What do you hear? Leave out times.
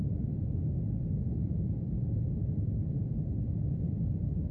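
Cabin noise inside a Boeing 737-800 in the climb after takeoff: a steady low rumble of its CFM56-7B turbofan engines and the airflow over the fuselage.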